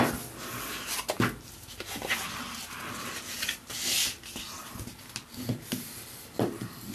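Cardstock being folded along its score lines and creased by rubbing with a bone folder, with several sharp knocks of the folder and card against the tabletop, the loudest shortly after the start and three in the last two seconds.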